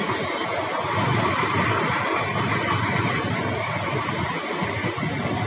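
Indian Railways express passenger coaches rolling past close by: a steady rumble and rattle of steel wheels on the rails, with frequent irregular knocks.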